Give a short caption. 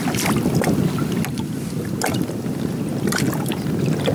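Wind on the microphone and choppy water lapping against the jet ski's hull, steady throughout. About eight sharp clicks and taps are scattered through it as a jug fishing line and its plastic jug are handled at the side.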